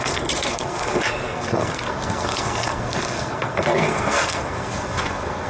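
Footsteps and scattered knocks and thumps, the loudest a single thump about one and a half seconds in, with a short clatter of knocks around three and a half seconds in.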